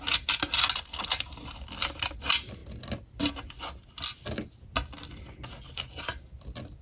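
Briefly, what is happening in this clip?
Small magnetic ferrite pebbles clicking and clattering against one another and against a metal tin as they are handled, with scratching and scraping.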